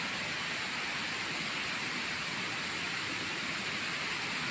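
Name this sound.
waterfall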